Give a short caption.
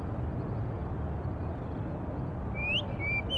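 Oriental magpie-robin singing.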